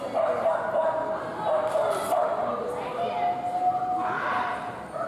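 A dog barking and yipping as it runs an agility course, with voices in the background.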